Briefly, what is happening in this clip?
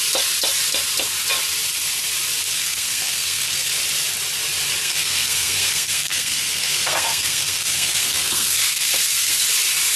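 Eggplant, onion and bean sprouts sizzling steadily as they are stir-fried in a hot wok. A metal ladle scrapes and clanks against the wok in irregular clusters of ringing strikes, several times over.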